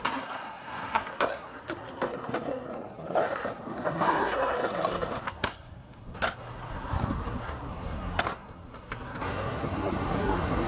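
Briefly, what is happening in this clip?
Skateboard wheels rolling over concrete and paving stones, broken by frequent sharp clacks and knocks of the board striking the ground as tricks are tried. The rolling noise swells and drops off abruptly several times.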